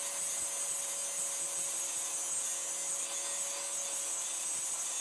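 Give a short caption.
Electric angle grinder running at full speed while a steel knife blade is pressed against its grinding disc: a steady, loud, harsh grinding hiss over the motor's hum.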